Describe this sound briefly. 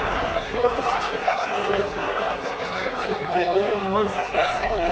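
Indistinct voices calling out on and around a football pitch: several people shouting and talking at once at a distance, with no single voice standing out.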